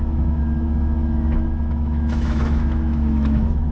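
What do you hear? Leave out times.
Caterpillar excavator's diesel engine running steadily under working load, heard from inside the cab, with a hydraulic whine that wavers in pitch as the boom and bucket move.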